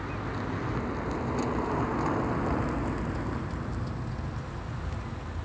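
Rain on a car's roof and windows heard from inside the cabin, over a low steady rumble, while a vehicle passes on the wet road outside, its tyre hiss swelling and fading about one and a half to two and a half seconds in.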